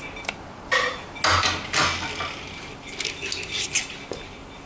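Light clatter of dishes and cutlery: a few scattered clinks and knocks, loudest about one and a half seconds in.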